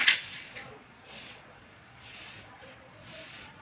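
Hands working a punctured bicycle inner tube at the wheel rim: a few sharp clicks near the start, then several faint, short rubbing noises.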